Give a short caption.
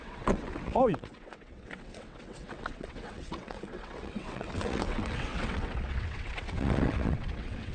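Mountain bike descending a dirt forest trail: wind buffeting the camera microphone, with tyre noise and the bike's frame and parts rattling and knocking over bumps.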